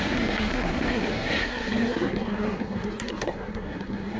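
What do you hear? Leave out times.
Mountain bike rolling along a dirt singletrack trail.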